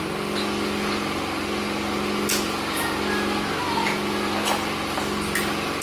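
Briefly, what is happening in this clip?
A steady machine hum with a few held low tones, with scattered light clicks and taps of a spoon working in a glass bowl of gari soaked in water.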